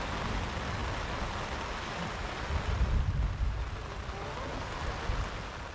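Overland vehicle driving slowly over tall grass to flatten it, engine running under a steady rush of noise with low rumbling, a little louder about two and a half seconds in.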